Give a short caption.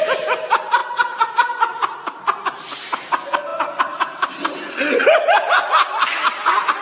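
Loud, high-pitched laughter in quick, rhythmic bursts, kept up without a break.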